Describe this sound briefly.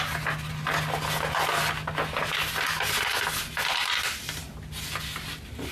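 A large sheet of Tant origami paper being handled and folded by hand.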